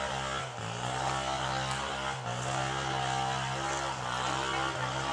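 A faint, steady small-engine drone, its pitch wavering slightly every second or two.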